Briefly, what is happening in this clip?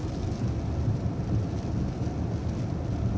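Rain and road noise inside a moving car in a storm: a steady low rumble of engine and tyres on wet, flooded streets, under an even hiss of rain.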